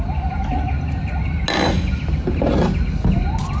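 Calipers and a flashlight being handled over a table, with one sharp knock a little before halfway and a softer one later. Faint tones glide up and down in the background.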